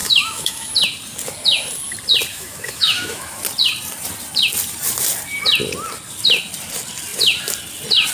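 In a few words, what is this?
bird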